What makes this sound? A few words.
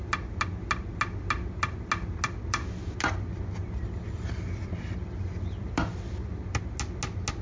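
clicks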